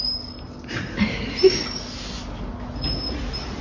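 Young Doberman whining faintly in a few short, high-pitched whimpers, one of them rising in pitch.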